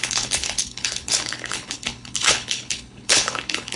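Foil wrapper of a 1990-91 SkyBox basketball card pack crinkling and tearing as it is pried open by hand, in irregular crackles, the loudest about two and three seconds in and again near the end.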